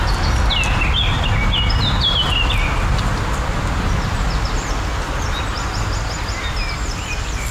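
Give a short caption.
Several bursts of quick, high bird chirps, a few notes at a time, over a steady low background rumble.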